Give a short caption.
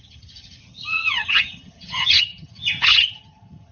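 Javan myna (jalak kebo) calling: a varied run of sharp whistles, squawks and fast chattering notes.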